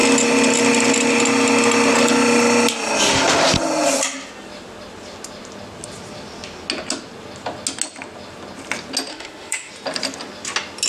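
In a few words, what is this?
drill press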